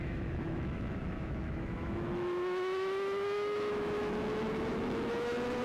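600cc race bike engine at high revs, its note climbing steadily from about two seconds in as the bike accelerates, with heavy wind rush on the onboard microphone.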